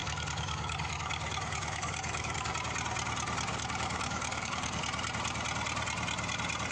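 MTZ-50 Super tractor's four-cylinder D-50 diesel engine running steadily at idle with its muffler removed. The open exhaust gives a rapid, even beat of pulses.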